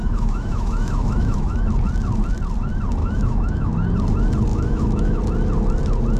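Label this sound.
siren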